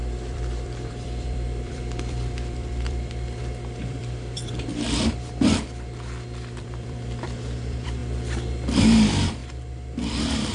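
Industrial single-needle sewing machine stitching heavy backpack fabric: a steady motor hum with short louder runs about halfway through and twice near the end.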